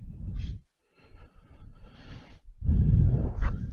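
Handling noise close to the microphone as a rotary attachment is worked into place: rustling and low knocks, a louder low bump about three seconds in, and a couple of light clicks near the end.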